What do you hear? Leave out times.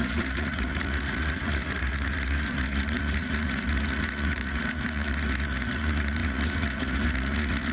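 Yamaha Apex snowmobile's four-stroke four-cylinder engine running steadily at cruising speed.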